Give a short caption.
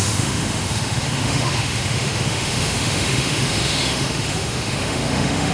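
Street traffic of motorbikes, with a steady low engine hum throughout.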